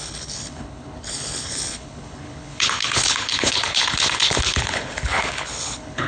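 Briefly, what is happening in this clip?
Aerosol spray-paint can hissing in a run of short bursts.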